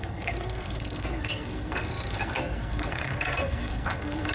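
Ratchet wrench clicking in short, irregular runs as it cranks the jacking screw of a puller, drawing the ram out of a hydraulic steering cylinder.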